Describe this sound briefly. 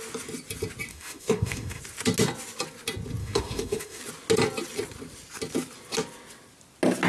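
Pliers clinking, knocking and scraping against the metal insides of an opened refrigerator compressor while working a spring loose, in irregular sharp metallic clicks with short bouts of scraping.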